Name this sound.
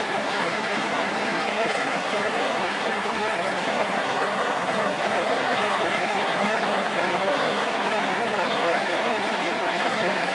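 ambient noise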